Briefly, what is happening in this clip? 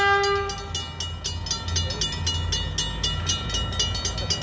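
Two Griswold mechanical level-crossing bells ringing in rapid, even strokes.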